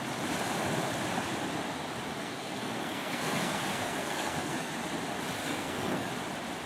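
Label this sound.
ocean waves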